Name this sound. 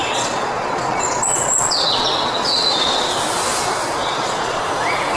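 birds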